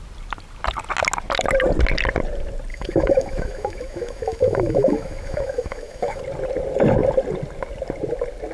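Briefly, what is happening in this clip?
Water sounds picked up by a GoPro camera recorded underwater.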